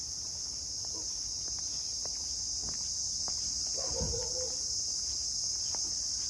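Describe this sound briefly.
Insects in the trees droning steadily at a high pitch.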